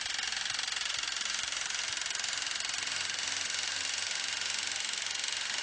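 Corded electric jackhammer hammering rapidly and steadily through a driving dolly, pounding a steel ground-anchor pile into the soil.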